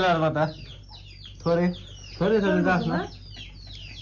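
Chickens clucking, three drawn-out, wavering calls: one at the start, a short one about one and a half seconds in, and a longer one around three seconds.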